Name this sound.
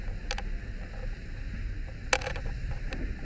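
firefighting gear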